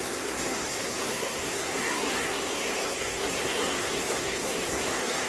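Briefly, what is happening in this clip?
Handheld hair dryer running steadily, blowing a loud even rush of air to dry a freshly brushed-on water-based finishing coat.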